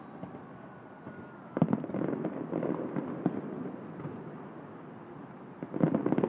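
Aerial firework shells bursting: two volleys of bangs and crackle, the first about one and a half seconds in and the second about six seconds in, each lasting roughly a second and a half.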